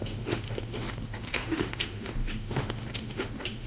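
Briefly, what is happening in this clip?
Close-up eating sounds of deep-fried puri with spiced potato curry being bitten and chewed: wet mouth clicks and crunches throughout.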